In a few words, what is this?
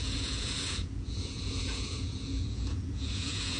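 breathing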